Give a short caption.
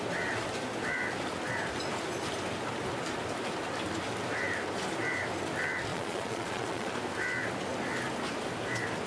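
Steady hiss of rain.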